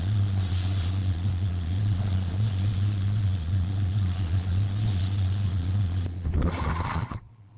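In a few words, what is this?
hum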